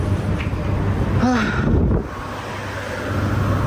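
Airport terminal background noise: a steady rumble of crowd and building noise, with a brief voice about one and a half seconds in. The rumble eases a little after two seconds and a faint steady tone hangs under it.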